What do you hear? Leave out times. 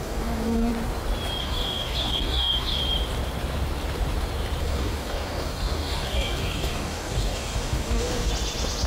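Forest birds calling.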